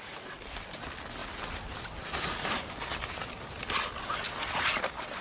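Rustling of a cloth sack being handled as a crab is put into it, with scattered crinkling and a low rumble underneath.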